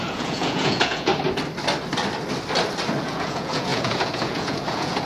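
Busy arcade din around a horse-race game: a crowd's murmur with many rapid clicks and clacks from the game stations.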